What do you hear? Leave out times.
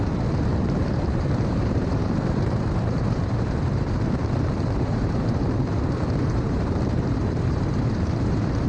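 Light single-engine propeller aircraft in flight: a steady engine and propeller drone mixed with rushing wind, heard from a camera mounted outside under the wing.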